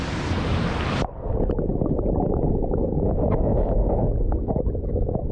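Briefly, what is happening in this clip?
Water pouring and splashing over a shallow concrete dam lip, a steady rush.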